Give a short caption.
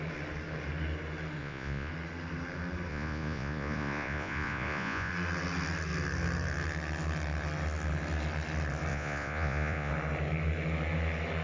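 Four 500cc single-cylinder speedway bikes racing together, their engines revving hard with the pitch rising and falling as they go into and out of the bends.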